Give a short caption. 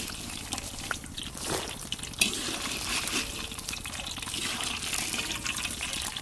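Liquid trickling and splashing in a steady hiss.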